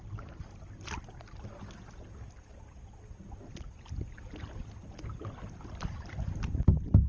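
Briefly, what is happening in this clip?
A kayak being paddled on calm water, heard from a camera on its bow: small splashes and drips of paddle strokes over a low rumble.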